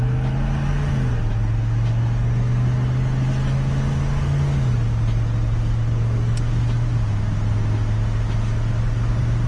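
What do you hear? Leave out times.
A 6.5-litre turbo diesel V8 in a 1994 GMC pickup, running a new performance E-Prom tune, pulls hard under acceleration, heard from inside the cab. Its drone drops in pitch several times as the truck shifts up through the gears, over steady road noise.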